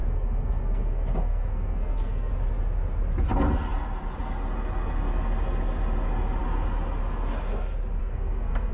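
Airliner vacuum toilet flushing: a sudden loud rushing whoosh about three and a half seconds in that lasts about four seconds, then stops, over the steady drone of the aircraft cabin. A sharp click near the end as the lavatory door latch is worked.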